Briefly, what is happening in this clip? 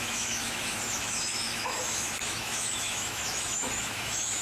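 Outdoor ambience of small birds chirping continuously and high-pitched, over a faint low steady hum, with a few sharp ticks scattered through.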